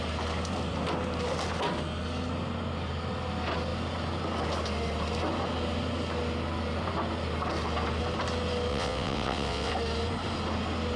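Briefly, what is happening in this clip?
Volvo EC210B excavator's diesel engine running steadily under load as its bucket and thumb shove and grab a pile of brush, with a hydraulic whine that comes and goes and branches cracking and snapping throughout.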